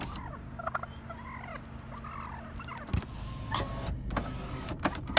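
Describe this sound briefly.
Wild turkeys calling with short clucks and yelps close beside an idling car, over the engine's low steady hum.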